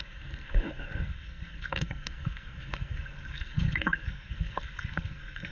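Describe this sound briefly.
Small sea waves sloshing and splashing against a camera held at the water's surface.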